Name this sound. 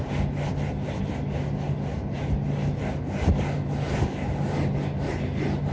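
scrubbing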